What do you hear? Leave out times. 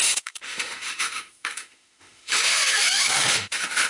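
Cordless drill/driver driving screws into the refrigerator cabinet, in several short runs, its motor whine rising and falling with the trigger.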